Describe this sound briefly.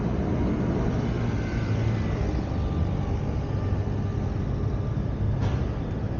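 Steady road and city traffic noise from a car driving through Manhattan traffic.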